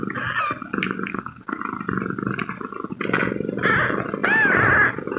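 Mother cat purring steadily over her newborn kittens, with a brief, arched high mew about four and a half seconds in from one of the kittens.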